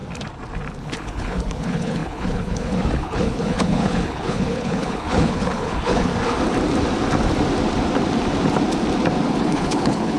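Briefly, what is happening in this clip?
Longboard wheels rolling over pavement.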